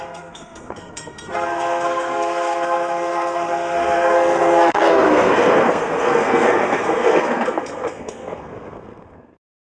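VIA Rail Canada F40PH diesel locomotive sounding its multi-chime horn, loud from about one and a half seconds in, dropping in pitch as it passes close by. The horn gives way to the rumble and clatter of the passing train, which fades and cuts off just before the end.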